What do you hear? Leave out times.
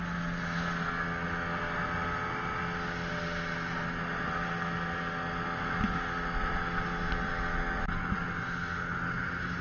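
Small outboard motor pushing an inflatable dinghy along at a steady speed: one even engine drone that holds its pitch.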